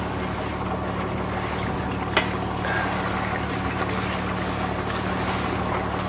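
The engine of an old wooden fishing boat running steadily under way, a low even hum over a hiss of water and wind. A single sharp click about two seconds in.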